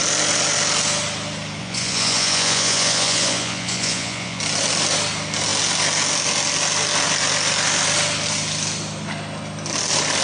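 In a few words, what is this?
cicadas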